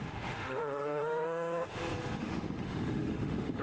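Shifter kart's two-stroke engine running hard, recorded onboard. Its pitch climbs about half a second in and drops abruptly a second later, then holds lower and climbs again near the end.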